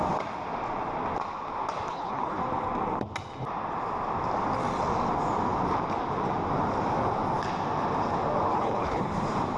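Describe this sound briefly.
Ice hockey rink sounds: skates scraping and carving on the ice over a steady, loud noise bed.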